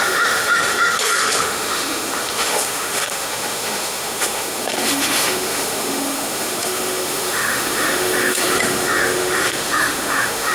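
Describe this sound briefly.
Honeybees humming around an open beehive, with a bird calling in two runs of quick repeated harsh notes and a few sharp knocks from handling the hive.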